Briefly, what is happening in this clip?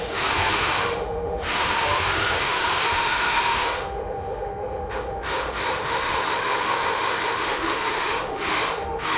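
Electric motors and gearboxes of a Huina RC excavator whining in short stop-start bursts as it is driven and worked.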